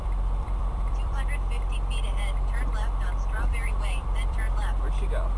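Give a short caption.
The Detroit DD15 diesel of a 2016 Freightliner Cascadia idling steadily, heard from inside the cab. Indistinct voices come and go over it.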